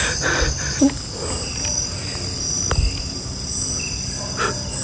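Night insects chirping: a steady high-pitched trill with a repeating higher chirp over it. A single faint click comes about three seconds in.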